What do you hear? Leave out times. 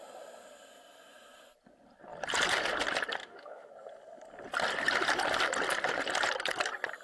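Scuba regulator exhaust.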